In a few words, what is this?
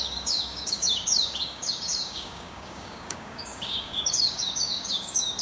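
bird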